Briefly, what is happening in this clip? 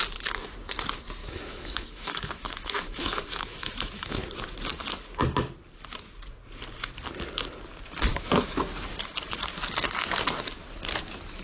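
Foil cat-food pouch crinkling and rustling as a knife scrapes wet food out of it onto a wooden board, in quick, irregular clicks, with a few sharper knocks.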